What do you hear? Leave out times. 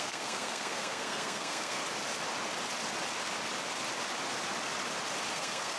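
Iwatani-Primus P-153 gas canister stove burning at full flame: the burner's steady hiss under a pot of water.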